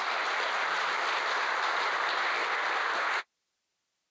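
Audience applauding in a hall, steady clapping that cuts off suddenly about three and a half seconds in.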